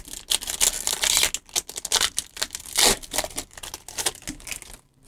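Foil Pokémon booster pack wrapper being crinkled and torn open: a run of short crackles and rips, loudest about three seconds in.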